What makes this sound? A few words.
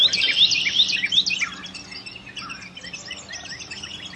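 bird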